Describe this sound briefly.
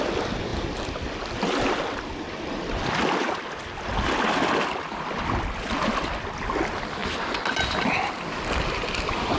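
Lake water lapping in a light wind.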